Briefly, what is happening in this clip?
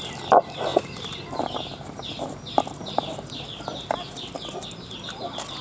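Yard ambience of hens clucking over a steady high chirping.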